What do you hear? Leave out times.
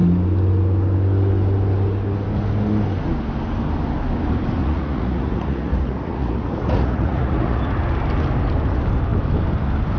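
City street traffic with vehicle engines running, picked up on a moving bicycle ride.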